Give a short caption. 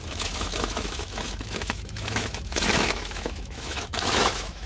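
Plastic snack bag and packaging rustling and crinkling as they are rummaged through.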